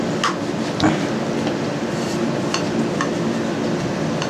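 Wooden rolling pin rolling out yeast dough on a floured board: a steady dull rubbing, with two sharp knocks in the first second as the dough and pin are handled, and a few light ticks after.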